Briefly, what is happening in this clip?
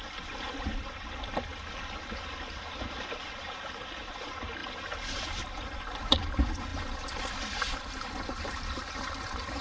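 Water rushing and hissing along a sailboat's hull under sail, over a steady low rumble.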